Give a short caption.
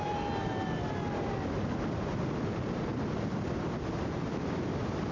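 Steady wind noise buffeting the microphone, mixed with the rush of the fast river in the gorge below.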